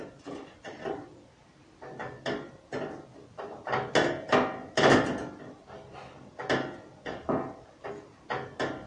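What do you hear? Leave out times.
Scattered, irregular knocks and clatter of objects being handled off camera.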